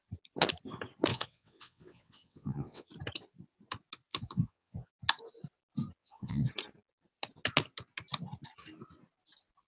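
Typing on a computer keyboard, fairly quiet: uneven runs of key clicks broken by short pauses.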